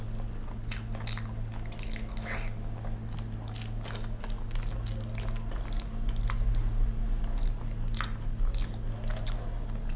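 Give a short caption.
Close-up wet, squishing sounds of fingers handling and mixing curd rice with fried vegetables, and of mouth chewing, made of many small clicks and smacks over a low steady hum.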